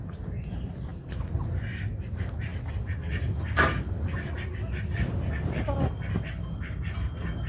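A single short, sharp squawk from farmyard poultry about three and a half seconds in, with a few fainter calls around it over low background noise.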